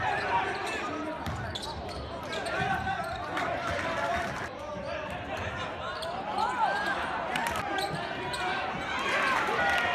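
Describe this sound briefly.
Live basketball game sound in a gymnasium: a basketball dribbled on the hardwood court among running players, over the steady chatter and calls of spectators' voices.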